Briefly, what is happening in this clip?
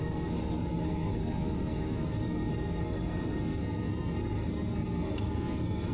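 Jet airliner engines at takeoff thrust heard from inside the passenger cabin during liftoff and initial climb: a loud, steady rumble with steady high whining tones over it.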